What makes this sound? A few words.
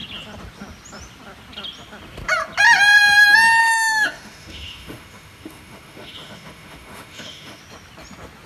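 rooster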